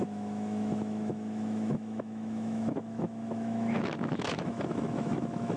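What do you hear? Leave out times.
An old ski boat's engine pulling away.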